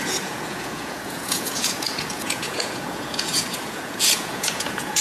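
Packet of a screen-cleaning wet wipe being opened by hand: a scatter of faint, short crinkles and snips, the loudest about four and five seconds in.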